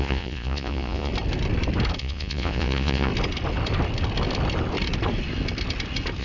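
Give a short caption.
Downhill mountain bike riding fast over a rocky dirt trail: wind buffeting the microphone, tyres crunching over dirt and stones, and many short knocks and rattles from the bike over the rocks.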